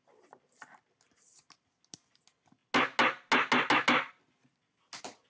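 A card slid into a rigid clear plastic toploader with a faint rustle, then a quick run of about six sharp knocks in a second and a half as the toploader is tapped against a wooden tabletop, and one lighter knock near the end.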